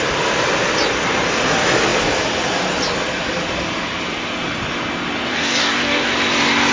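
Jet engines of an approaching Airbus A320, IAE V2500 turbofans at approach power, heard as a dense rush mixed with gusty wind noise. A steady hum comes in about halfway, and a high whine near the end, as the sound grows louder while the jet nears the runway.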